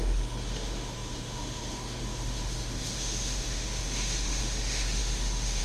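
Speckled sea trout fillets sizzling as they go into a hot cast-iron skillet, a steady hiss that grows louder over the second half.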